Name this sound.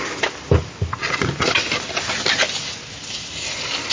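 glue bottle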